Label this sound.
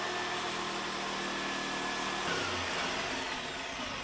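power saw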